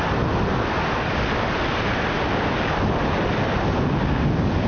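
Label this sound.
wind noise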